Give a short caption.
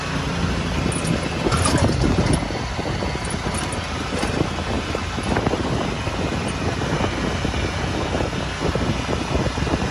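Side-by-side UTV engine running under way on a dirt trail, heard from on board, mixed with tyre and wind noise; the engine note rises and falls as it drives.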